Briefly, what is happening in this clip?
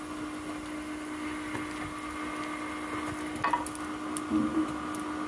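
A steady mechanical hum of a small running motor, with several sharp metallic knocks and clanks of boots and a battery against the steel track and body of a Caterpillar 983B track loader.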